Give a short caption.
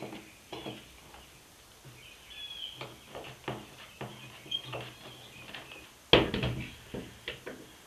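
Scattered light knocks and taps of wooden handscrew clamps and a glued-up wooden workpiece being handled and shifted on a wooden workbench.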